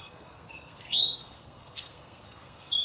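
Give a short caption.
Male eastern towhee giving its alarm call.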